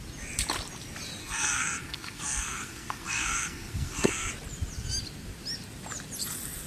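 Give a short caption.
A crow cawing faintly: a couple of quieter caws.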